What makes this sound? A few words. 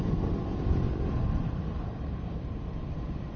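freight train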